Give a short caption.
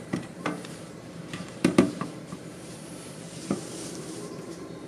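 Handling noise from two metal-cased Newsmy car stereo head units: a string of clicks and light knocks as they are turned in the hands and bumped against each other, with a couple of louder knocks among them and a last one a little later.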